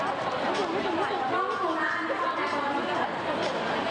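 Continuous speech with chatter from the people around.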